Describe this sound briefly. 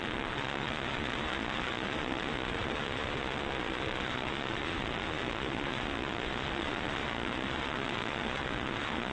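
Cabin noise of a Ford Focus driving on a wet road: a loud, steady rush of tyre and road noise mixed with engine hum, heavily overloaded on a dashcam's microphone.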